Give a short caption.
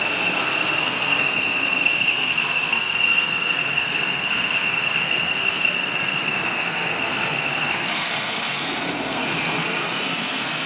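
Fighter jet engines running loud, a steady high turbine whine over a rushing roar, broken into several stretches.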